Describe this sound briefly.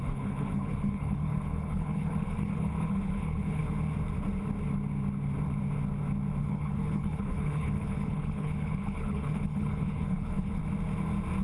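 Motorcycle engine running steadily under way, with wind rushing over the microphone.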